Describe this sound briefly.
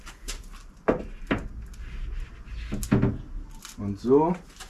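Film-faced plywood panels being stood up and fitted together in a car's cargo area: repeated knocks, clatters and scrapes of wood on wood and on the floor, with a few short creaks.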